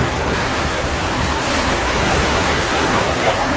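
Steady rushing noise of wind and small waves breaking on a bay shore.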